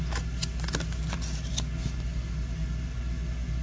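Paper trading cards being slid and shuffled in a hand-held stack: a few light clicks and rustles, mostly in the first two seconds, over a steady low hum.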